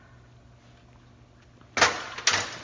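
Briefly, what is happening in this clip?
Sparse, faint metallic clicks and knocks of engine parts being handled as the front cover is worked off a GM 3800 V6 on an engine stand, over a low steady hum.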